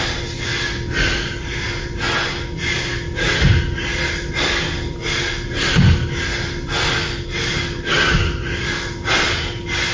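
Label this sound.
breathing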